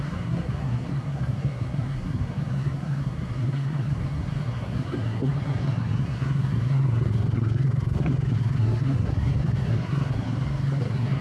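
Low, steady rumble of a motor vehicle's engine running nearby, growing louder about seven seconds in and then easing off, with a few faint clicks.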